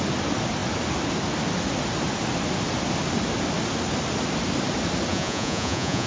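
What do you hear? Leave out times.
Floodwater rushing in a swollen creek, a steady loud noise.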